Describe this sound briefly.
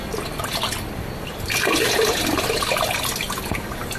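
Water poured from a plastic scoop over a dog's back, splashing and trickling down into a metal washtub of water.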